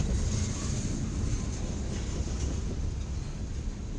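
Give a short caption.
A long mixed-freight train's cars rolling past: a steady rumble of steel wheels on rail with clicking over the joints.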